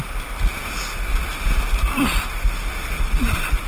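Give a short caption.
Big whitewater rapid rushing and churning around an oar raft, with water sloshing and splashing against the boat. Frequent sharp low thumps run through it.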